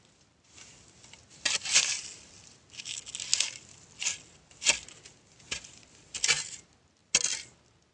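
A metal garden tool blade scraping and chopping through dry soil and dead leaves in a series of short, irregular strokes, about one a second.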